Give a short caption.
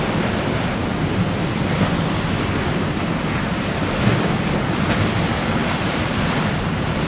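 Wind buffeting the microphone over choppy river water washing and slapping, a steady rushing noise that swells in gusts a few times.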